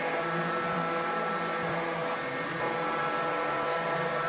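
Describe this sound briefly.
ILIFE V7s Pro robot vacuum running across a hard floor: a steady motor whir with a whine of several held tones.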